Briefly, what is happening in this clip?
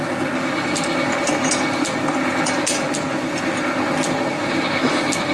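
Scattered light metallic clicks of brass and steel gear blanks being handled and slid onto a mandrel in a lathe chuck, over a steady machine hum.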